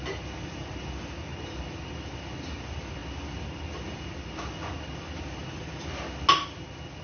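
Steady low rumble of a kitchen fan with a faint high whine, under light clinks of kitchenware being handled. A single sharp, ringing metallic clank comes about six seconds in.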